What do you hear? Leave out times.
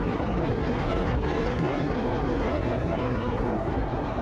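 Loud, steady wind rush on the microphone of a moving Honda Bros 150 motorcycle, with its single-cylinder engine running underneath.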